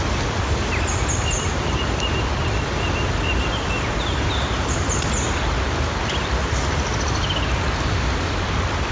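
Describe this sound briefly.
Riverside ambience: a steady low rumble of wind and flowing river water, with scattered short bird chirps.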